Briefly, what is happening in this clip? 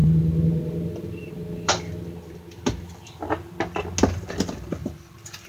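Plastic wrestling action figures being knocked against each other and the toy ring, a string of short sharp clicks and taps.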